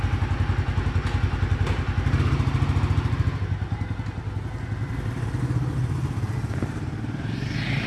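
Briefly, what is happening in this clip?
Royal Enfield Himalayan 450's single-cylinder engine running, a steady rapid pulse of exhaust beats.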